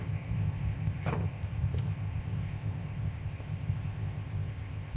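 A steady low hum, with a few faint clicks and rustles near the start, a little over a second in and about two seconds in.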